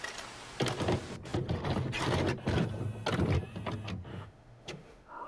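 A videocassette recorder's tape mechanism makes a run of mechanical clicks and clunks, with heavier thumps about one to three seconds in. A short rising whir follows near the end as the deck starts to play.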